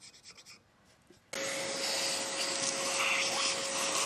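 A hand scraper scrapes lightly on a cast-iron cylinder head. About one and a half seconds in, a vacuum cleaner switches on abruptly and runs with a steady whine, its hose nozzle sucking scraped-off deposits out of the combustion chambers.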